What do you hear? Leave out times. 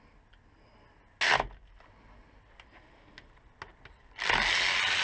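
Ratchet torque wrench turning bolts as they are tightened toward 65 newton metres: a short rasp of the ratchet.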